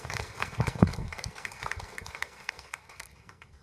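Applause from the panel and audience: many hands clapping, dying away over the last second.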